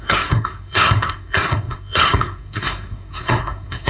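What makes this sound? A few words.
knife chopping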